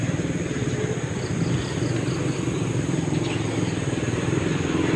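Steady low rumble with a faint, even high insect drone over it.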